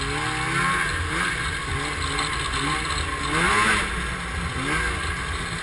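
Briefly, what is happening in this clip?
Snowmobile engines running and revving on the move, the pitch rising and falling again and again over a steady rushing hiss.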